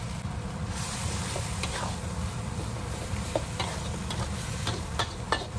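Bitter gourd leaves, corned beef and canned corn sizzling in hot oil in a wok while a metal spatula stirs them. The sizzle swells about half a second in, and the spatula knocks and scrapes against the wok several times in the second half.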